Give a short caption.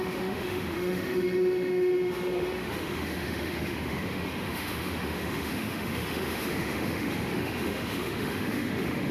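Loaded covered hopper cars of a freight train rolling past on the rails, a steady heavy rumble of wheels on track.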